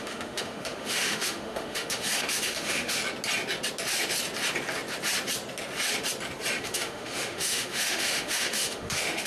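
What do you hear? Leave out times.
Hand file rasping back and forth across a steel stepper motor shaft clamped in a vise, cutting a flat for a pulley set screw to bite on.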